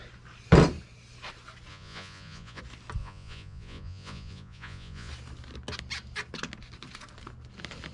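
Rubber motorcycle hand grip, its inside wet with Windex, being pushed and twisted onto a mini bike's handlebar: a run of small squeaks, clicks and rubbing. One short, loud burst of noise about a second in.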